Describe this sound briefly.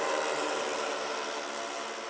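The engines and propellers of a four-engine, 1/10-scale radio-controlled Super Constellation model in flight make a steady droning of several tones.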